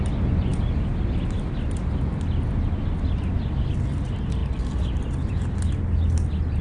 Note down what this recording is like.
Au bord du Rhône sous le savonnier, ramassage des graines . Bruits de la circulation à Seyssel .